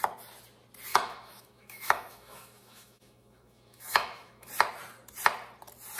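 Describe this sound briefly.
Chef's knife dicing peeled apple on a bamboo cutting board, each cut a sharp chop through the fruit onto the wood.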